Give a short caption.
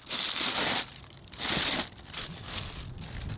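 Tissue paper in a shoebox crinkling in two rustling bursts as it is folded back.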